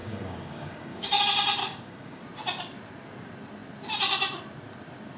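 Billy goat bleating: two long bleats about three seconds apart, with a short bleat between them.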